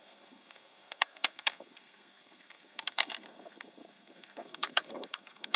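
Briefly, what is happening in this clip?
Irregular sharp clicks and knocks in small clusters, with short rubbing noises between them, as a wooden block and the metal vise body are handled and knocked together.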